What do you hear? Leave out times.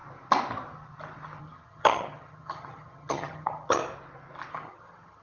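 A bare hand plunging into and lifting thick wet acrylic screeding putty in a plastic bucket: a string of sharp wet slaps and squelches, about eight, irregularly spaced.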